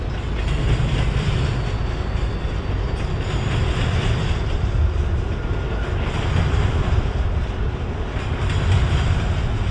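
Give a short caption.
Freight train of double-stack container cars rolling past close by.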